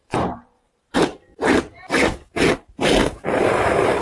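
Shoelace being pulled out through the eyelets of a Puma LaMelo Ball MB.02 basketball sneaker: a run of six short rubbing swishes about half a second apart, then one longer continuous rub near the end.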